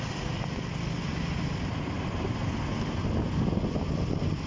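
Steady low engine and road rumble heard from a vehicle as it drives, getting a little louder in the second half.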